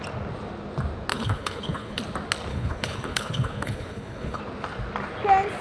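A table tennis rally: the plastic ball clicking off the rackets and the table in quick succession, about a dozen sharp ticks over three seconds, heard faintly in a large hall.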